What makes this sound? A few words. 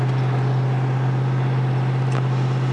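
car engine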